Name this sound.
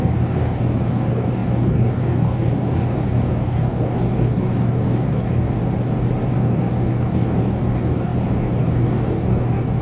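hum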